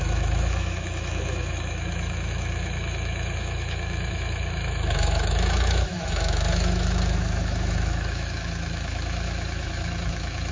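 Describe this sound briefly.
Diesel engine of a VST Shakti Viraaj 9045 tractor running steadily under load as it pulls a puddler through a flooded paddy field on cage wheels.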